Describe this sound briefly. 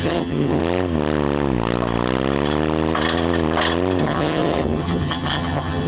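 Off-road buggy's engine revving up and down over and over as it is driven over a bumpy dirt track.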